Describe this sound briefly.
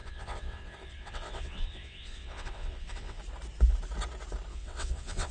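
Ink pen nib scratching and tapping on paper in quick sketch strokes, with low thumps from the desk and a few sharper knocks.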